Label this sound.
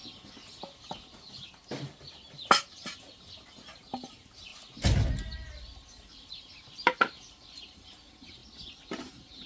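dishes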